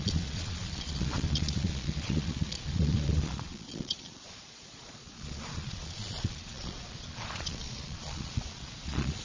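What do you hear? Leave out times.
Footsteps across grass with a low, uneven rumble of handling and wind noise on a phone microphone, rising and falling.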